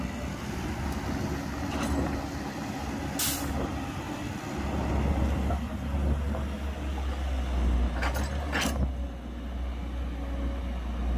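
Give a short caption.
Heavy diesel engines of an excavator and a dump truck running under load, a steady low rumble that swells and eases. Several brief sharp sounds cut through it.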